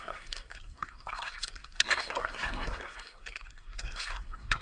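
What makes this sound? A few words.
canoe paddling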